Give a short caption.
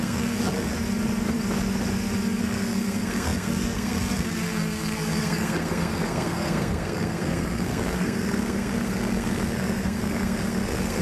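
DJI Flamewheel 450 quadcopter's electric motors and propellers running with a steady buzzing hum, heard close up from on the airframe.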